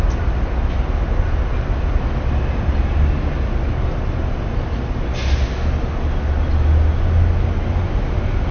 6591 Seville Road - Bus stopping outside the Co-Op
Taken using a Zoom H4n in the courtyard of 6591 Seville listening to the bus pulling up to its stop.
Santa Barbara County, California, USA, 24 October 2019